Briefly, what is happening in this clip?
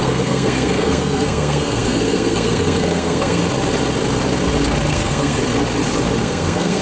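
Backhoe loader's diesel engine running steadily as the machine drives forward with its front loader bucket.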